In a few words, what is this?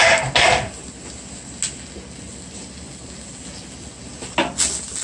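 pan and spoon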